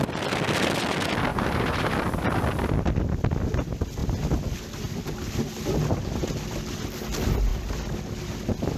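Wind buffeting the microphone over the rush and splash of water along a Weta trimaran's hull and floats as it sails at speed, with a louder spell of hissing spray about half a second in.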